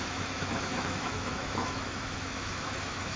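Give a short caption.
Diesel-electric locomotive hauling a loaded coal train, its engine running with a steady low hum under a wash of wheel and track noise.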